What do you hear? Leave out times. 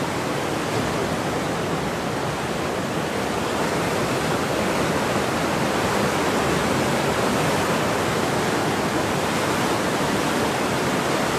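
Ocean surf breaking and washing along a rocky shore.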